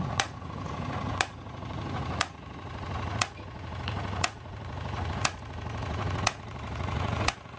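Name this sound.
toy steam engine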